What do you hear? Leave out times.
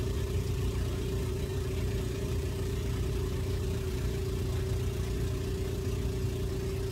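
An engine running steadily: a constant low hum with one steady droning tone and no change in speed.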